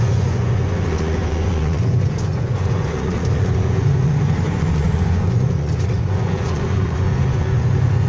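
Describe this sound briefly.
Semi-truck's diesel engine droning inside the cab as it pulls a loaded trailer along the road, its pitch shifting a few times as the truck picks up speed, with road noise underneath.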